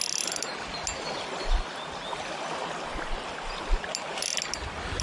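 Spinning reel's drag buzzing in short spells, under a second each, as a hooked carp pulls line off. A river's current runs underneath.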